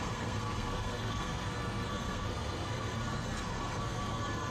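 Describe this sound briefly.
Steady hum and rumble heard inside a moving cable car cabin as it travels along the cable, with a few steady tones running through it and an occasional faint click.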